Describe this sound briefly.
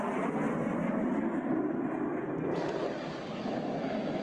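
Four jet engines of the Boeing 747 Shuttle Carrier Aircraft flying low overhead.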